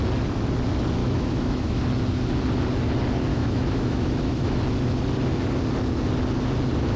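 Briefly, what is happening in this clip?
Multirotor drone's electric motors and propellers hovering, a steady loud hum over a rushing noise, picked up close by a camera hung beneath the rotors.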